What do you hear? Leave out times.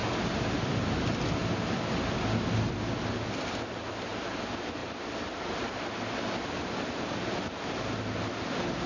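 Wind on the microphone over the steady running of a harbour tour boat's engine, with water washing past the hull.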